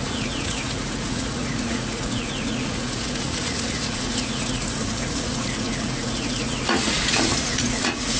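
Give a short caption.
Bungeoppang (fish-shaped bread) batter sizzling in hot metal molds over a steady low hum.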